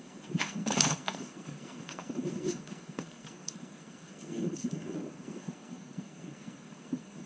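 A kitten scampering and pouncing on tatami mats after a cat teaser toy: irregular patter of paws and scuffing rustles, loudest in a short scuffle about half a second in.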